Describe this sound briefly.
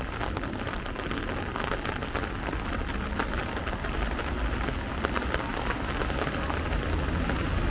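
Steady rain falling, an even hiss.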